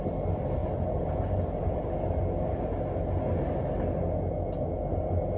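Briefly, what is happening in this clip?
Running noise of a British Rail Class 365 electric multiple unit heard from inside the carriage.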